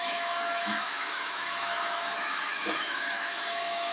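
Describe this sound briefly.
Handheld electric paint spray gun running steadily, a constant motor whine over a strong hiss of air, with a few light knocks.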